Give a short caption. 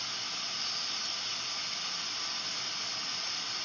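Steady radio static hiss from an RTL-SDR receiver's audio, with a couple of faint, brief whistles sweeping in pitch. No station comes through because the receiver is tuned just off the Drake TR4's 9 MHz IF.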